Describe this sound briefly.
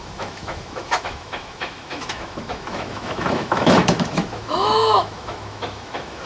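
Plastic front bumper cover of a Honda Civic Type R being tugged and worked loose by hand: irregular clicks, knocks and rattles of the plastic against its fixings.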